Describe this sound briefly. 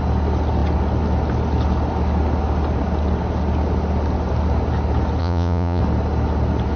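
A steady low machine drone that holds the same pitch throughout, with a few faint clicks over it.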